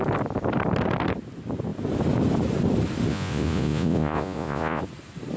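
Wind buffeting the microphone in loud, uneven gusts, easing briefly about one and a half seconds in and surging again before dropping off at the end.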